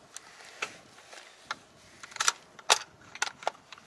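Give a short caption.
Irregular metallic clicks and clacks of a Desert Tech MDR bullpup rifle's action being worked by hand to clear a failure to feed.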